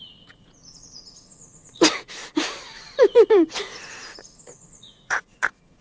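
Straining grunts and breaths while someone tries to twist a stuck lid off a treacle pot: sharp bursts about two seconds in, then three quick falling-pitched grunts, then a few short catches of breath. Faint birdsong chirps sound behind.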